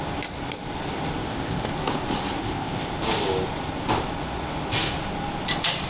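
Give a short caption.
Stainless-steel pans and a metal ladle clinking and knocking on the induction hob and pot rims as a pasta sauce is swirled and pasta water is ladled in, over a steady kitchen hum.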